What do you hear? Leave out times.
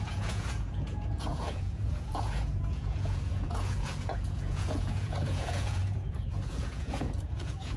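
Gloved hands mixing and kneading crispy flour into a wet dough in a metal bowl: irregular soft rubbing and squishing with occasional light pats.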